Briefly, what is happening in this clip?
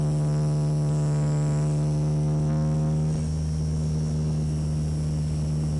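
RC model Super Cub's motor and propeller running in flight, heard from the onboard camera.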